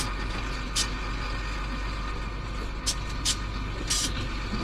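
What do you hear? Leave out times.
Chenglong heavy truck's diesel engine running steadily, heard from inside the cab as a constant low drone.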